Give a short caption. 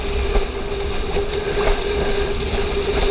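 Wind buffeting the action camera's microphone and water rushing and slapping under a windsurf board planing at speed, with a steady hum held under it.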